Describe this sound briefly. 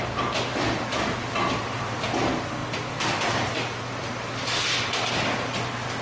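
Irregular knocks and clatter of a metal pizza pan on a stainless steel counter as dough is pressed out into it by hand, over a steady low hum.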